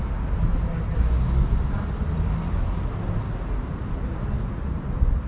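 City street ambience: a steady low rumble of traffic, with faint voices of passers-by.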